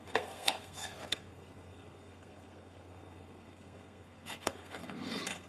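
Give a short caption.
Hands handling a folded paper collector leaflet and small plastic toy pieces on a table.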